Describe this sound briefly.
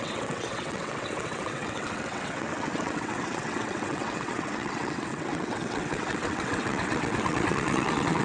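Small engine on a homemade PVC-pipe boat running steadily with a rapid putter, driving a long-shaft propeller through the water.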